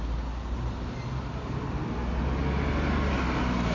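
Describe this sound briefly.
Steady low engine rumble.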